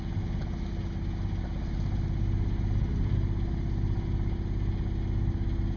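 A sailboat's auxiliary engine idling steadily at the dock.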